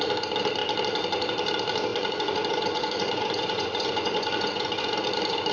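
Roberts rotary plasma engine prototype running: a steady mechanical rattle with several constant whining tones over it.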